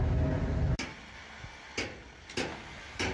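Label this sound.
hammer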